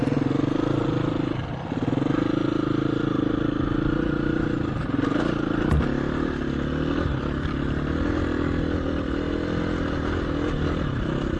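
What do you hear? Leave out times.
KTM 350 EXC-F's single-cylinder four-stroke engine, heard from the rider's seat, revving up and down with the throttle as the bike picks its way up a loose rocky lane. Stones clack and knock against the bike.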